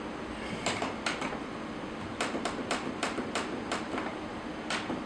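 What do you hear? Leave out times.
Monitor front-panel buttons clicking as the on-screen menu is stepped through to lower the green gain: a dozen or so sharp single clicks.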